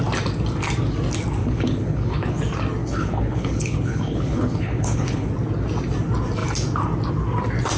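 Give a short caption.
Close-miked wet chewing and lip smacking of a person eating curry and rice by hand.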